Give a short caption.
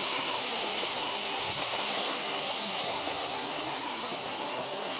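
Steady rush of a mountain stream and its falls in the gorge below.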